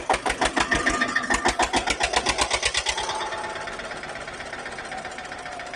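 Eicher 242 tractor's diesel engine running with a loud, rhythmic knock, about six beats a second. From about three and a half seconds in it runs quieter and smoother.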